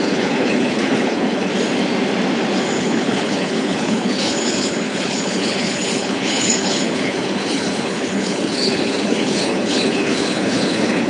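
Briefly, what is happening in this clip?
Freight cars of a BNSF double-stack intermodal train rolling past: a steady, loud rumble of steel wheels on rail, with faint, brief high-pitched wheel squeals now and then.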